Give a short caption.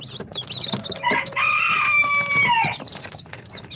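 Young chicks peeping in short, high chirps.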